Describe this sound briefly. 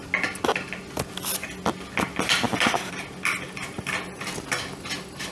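A hand screwdriver backing screws out of a dry iron's plastic centre plate: quick runs of small clicks and scrapes as the screw turns, with knocks from handling the iron.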